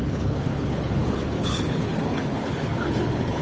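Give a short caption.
Norfolk Southern double-stack intermodal freight train rolling steadily past on the rails, the cars clattering over the track.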